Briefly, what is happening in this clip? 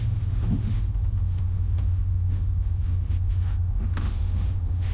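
A car's plastic dashboard being lifted and worked out of the interior: scattered knocks, clicks and scrapes of hard plastic against the car. Under them runs a steady low hum.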